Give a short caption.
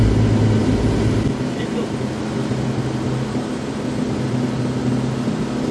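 Mercedes-Benz truck's diesel engine running steadily under way, heard from inside the cab of a loaded truck.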